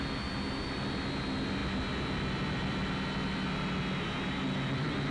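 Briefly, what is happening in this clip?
Syma X5C quadcopter's four propeller motors whining loudly and steadily, heard close up from the drone's own onboard camera. The pitch wavers slightly up and down as the throttle changes in flight.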